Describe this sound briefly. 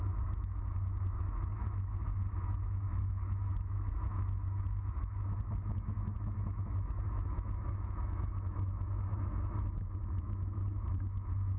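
Steady wind rumble buffeting the microphone of a camera mounted on a road bicycle as it descends at about 30 to 45 km/h.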